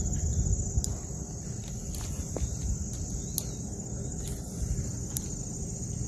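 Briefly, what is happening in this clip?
A steady, high-pitched chorus of trilling insects under a stronger low rumble, with a few scattered sharp ticks.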